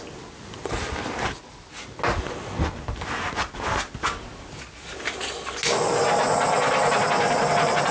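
Small handheld butane torch clicking alight about five and a half seconds in, then burning with a steady hiss over freshly poured acrylic paint. Before that, quiet rubbing and a few light knocks as the paint cup is handled and set down.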